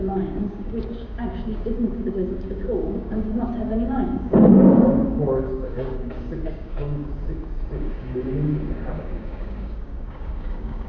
cologne, josef-haubricht hof, videoinstallation zu plan08
temporäre videoinstallation zu plan 08 im offenen hof der volkshochschule (VHS)
soundmap nrw: social ambiences, topographic field recordings